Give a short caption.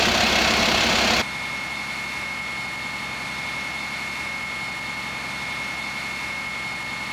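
A vehicle engine idling steadily.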